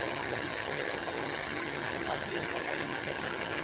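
Water from the outlet pipe of a solar-powered irrigation pump pours in a steady jet and splashes into the water of a well. The pump is running and delivering water.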